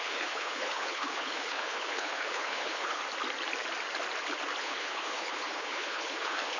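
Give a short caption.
River water flowing over stones: a steady rush with faint trickles and a few small splashes, and no deep rumble.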